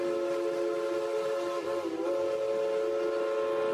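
Steam locomotive's chime whistle blowing one long, loud multi-note blast, held steady, with a brief sag in pitch about two seconds in.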